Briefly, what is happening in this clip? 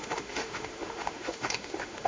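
Close-miked eating of cheese-topped spicy buldak noodles: steady wet chewing and mouth clicks, broken by several louder slurps of the long cheesy noodle strands.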